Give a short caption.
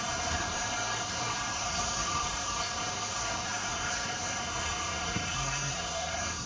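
Small electric motor of a model overhead crane's hoist whining steadily as it lifts a barrel.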